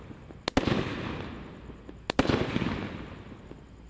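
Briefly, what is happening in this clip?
A Brothers Fireworks 'Call The Shots' 16-shot, 350 g cake firing in sequence.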